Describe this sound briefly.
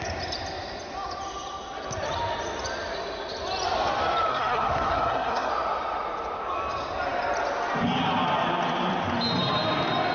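Live basketball game sound in a large, sparsely filled arena: a ball bouncing on the court, with players and coaches calling out.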